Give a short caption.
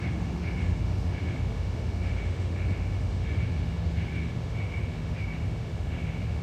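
Woodland ambience.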